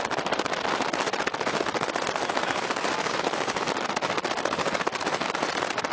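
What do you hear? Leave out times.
Dense, steady crackling, like a rapid patter of many small impacts, with no pauses.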